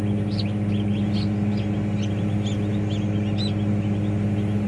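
Newly hatched ducklings peeping in many short, high chirps, several a second, over a steady low hum from the running incubator.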